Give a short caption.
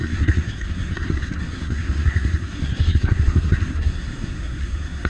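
Motorcycle running on the road: a steady, rumbling engine and road noise without a break.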